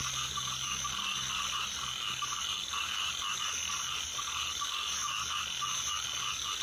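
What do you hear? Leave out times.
A dense chorus of rice field frogs calling for mates, many overlapping rapid croaks running together into one continuous din.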